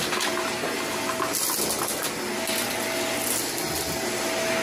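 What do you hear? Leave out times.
Upright vacuum cleaner running steadily on carpet, with frequent irregular crackling and clicking as bits of debris are sucked up through it.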